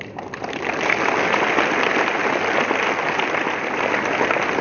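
Audience applauding: a dense patter of many hands clapping that swells about a second in and then holds steady.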